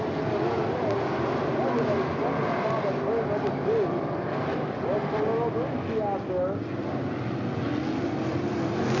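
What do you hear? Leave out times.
Several sprint car engines running on a dirt oval, their pitch rising and falling as the cars lap.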